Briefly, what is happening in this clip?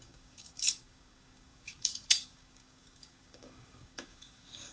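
A craft knife's blade slicing through a soft rubber eraser, trimming away its edge.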